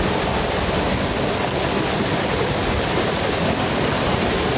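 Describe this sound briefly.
Waterfall's falling water, a loud steady rush with no break.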